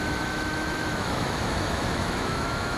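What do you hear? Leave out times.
Bixler 2 model plane's brushless electric motor and 9x6 propeller, recorded from on board in flight: a steady high whine over wind rush.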